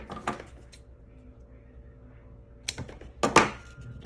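Handling noise on a workbench: a few short clicks and knocks as small parts, heat-shrink tubing and the cable are picked up and handled. There is a quiet gap in the middle, and the loudest knocks come near the end.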